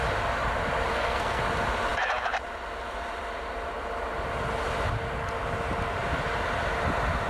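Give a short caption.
Diesel locomotives moving slowly, led by a GE B40-8W with its 16-cylinder engine running. A steady engine drone with a constant whine on top.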